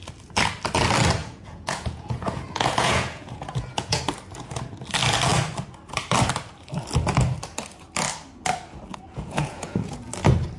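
Packing tape and cardboard being torn open on a box, ripping and scraping in irregular bursts with a few taps and thuds.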